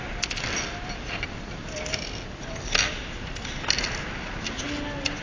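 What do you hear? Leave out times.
Steel bolts, nuts and washers clinking and tapping as they are picked up and set down on a wooden table: scattered small metallic clicks.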